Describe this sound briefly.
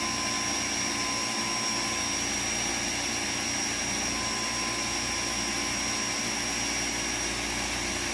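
Ninja Professional 1000-watt countertop blender running steadily, grinding roasted peanuts into peanut butter paste. The motor noise stays constant, with a steady high whine over it.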